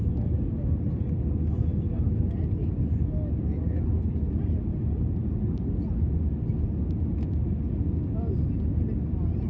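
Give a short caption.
Airliner cabin noise: the steady, even rumble of the engines and airflow, with a faint steady hum above it.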